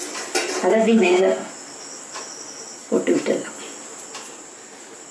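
A voice speaking briefly twice, over a thin, steady, high-pitched whine.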